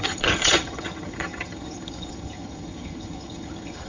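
Two short sharp knocks and brushes about half a second in, as a hand sweeps over a sheet of drawing paper on a table. They are followed by faint handling sounds over a low steady hum.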